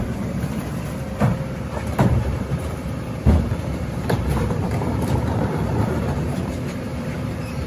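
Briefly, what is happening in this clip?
Rear-loader garbage truck at work.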